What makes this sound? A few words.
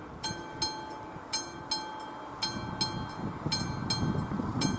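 crossing bell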